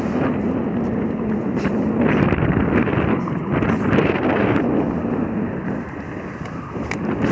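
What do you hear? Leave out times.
Wind buffeting the microphone.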